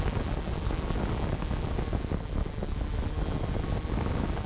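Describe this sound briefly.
Small camera drone's motors and propellers whirring steadily in flight, heard from its own onboard camera, with wind rumbling on the microphone.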